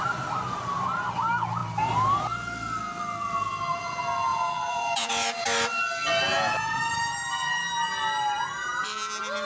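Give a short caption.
Several fire truck sirens wail at once, their pitches sliding slowly up and down out of step with each other.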